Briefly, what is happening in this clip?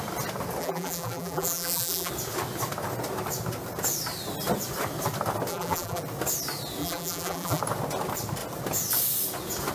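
AFM 540A case-making machine running: continuous mechanical clatter with rapid clicking.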